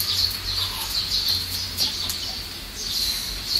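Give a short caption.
Small birds chirping in short, repeated calls, over a faint low steady rumble.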